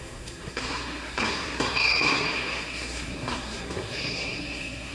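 Tennis ball knocks: three sharp hits or bounces in quick succession, followed by two held high-pitched squeals of about a second each, one mid-way and one near the end.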